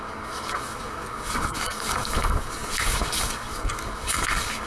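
Paper rustling as a handmade paper booklet is handled and its pages turned, with two sharp paper snaps in the second half and a few soft knocks.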